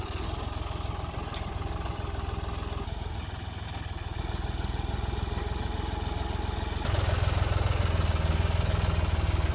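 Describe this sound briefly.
John Deere tractor's diesel engine running steadily under load as it pulls a reversible mouldboard plough through soil.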